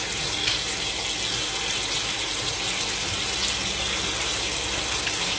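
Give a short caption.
Kitchen tap running steadily into a sink while a cup is washed by hand, with a few short knocks.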